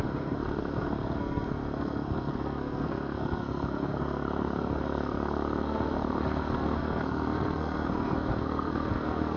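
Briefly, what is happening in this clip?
TaoTao TBR7 dirt bike's single-cylinder four-stroke engine running steadily on the move, its pitch easing and rising a little with the throttle, under a constant rush of wind noise.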